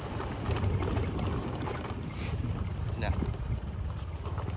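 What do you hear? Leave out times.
Wind buffeting the phone's microphone outdoors: a steady, heavy low rumble with a rushing hiss over it, as the camera moves along an open lane.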